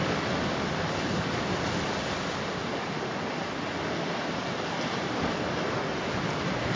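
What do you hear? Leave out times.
Sea waves breaking and washing over jagged shoreline rocks: a steady surf.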